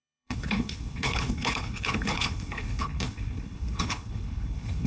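Irregular small plastic clicks and taps from a dimmer switch, its wires and lever wire connectors being handled and pushed into a plastic electrical box. They begin after a dead-silent first half second.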